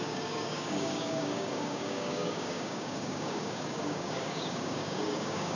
North Berkeley Sunday Morning Coming Down
Sunny Sunday morning coming down, new millennium version